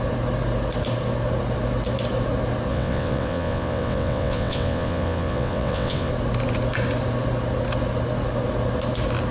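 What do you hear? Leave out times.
Computer mouse clicking, about a dozen sharp clicks at irregular spacing, often in close pairs, as the vertices of a spline are placed one by one. A steady background hum runs under the clicks.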